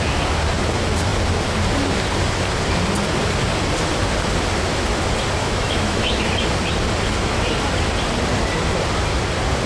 Rue Yves St Laurent, Marrakech, Morocco - Jardin Majorelle
Oiseaux dans le calme du jardin